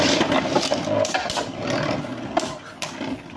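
Two Takara Tomy Beyblade Burst tops, Apollos and Bloody Longinus, handled, then spinning in a plastic stadium: a scraping whir on the plastic floor, broken by several sharp clacks as parts knock together or the tops collide.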